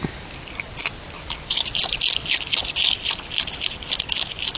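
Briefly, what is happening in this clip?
Asian small-clawed otter chewing a crab shell with its mouth open.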